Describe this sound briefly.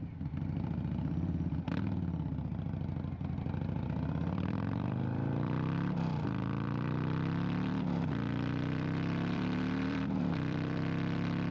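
Harley-Davidson Low Rider ST's Milwaukee-Eight 117 V-twin through an SP Concept big bore exhaust, stage 2 with a Cyclerama 483 cam, heard while riding. The engine pulls up through the gears in quick rising sweeps, each cut off by a shift.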